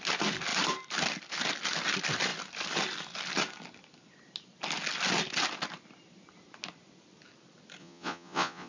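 A crinkly plastic package crumpled and shaken in a baby's hands, in two long bursts of crinkling. A few sharp taps follow near the end.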